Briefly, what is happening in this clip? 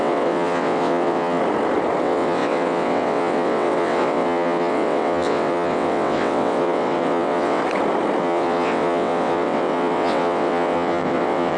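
River water rushing steadily past a stony bank, with a few sharp ticks scattered through.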